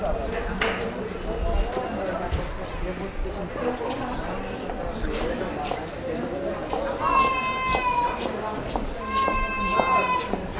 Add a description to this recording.
soundwalk through hall 3 of the dong xuan center, a vietnamese indoor market with hundreds of shops where you will find everything and anything (food, clothes, shoes, electrical appliance, toys, videos, hairdressers, betting offices, nail and beauty studios, restaurants etc.) the city, the country & me: march 6, 2011